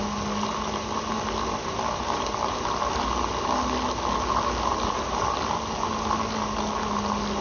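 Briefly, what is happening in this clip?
A NEMA17 stepper motor driving a 3D-printed 50:1 compound planetary gearbox: a faint whirr from the plastic gears, with a low motor hum that jumps between a few pitches as the speed changes.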